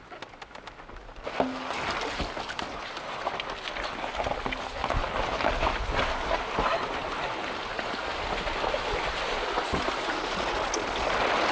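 Carabao (water-buffalo) cart jolting over a rough track: a steady rushing noise full of irregular knocks and rattles, which jumps in suddenly with a sharp knock about one and a half seconds in.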